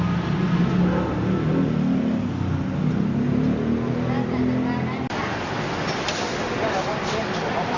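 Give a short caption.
Busy street-food stall ambience: people talking in the background over steady traffic noise, with scattered sharp clinks of a metal ladle and utensils against steel pots and bowls.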